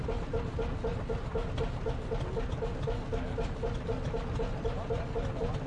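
A Danish-built 60 hp Hundested two-stroke hot bulb engine running steadily at slow speed, with an even beat of about five strokes a second.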